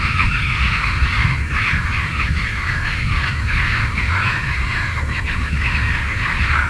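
A large flock of birds in flight, calling all at once: a faint, continuous chatter of many short overlapping calls.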